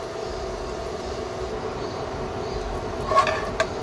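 A metal spoon stirring rice in a bowl, with a couple of sharp clinks against the bowl near the end, over a steady machine hum.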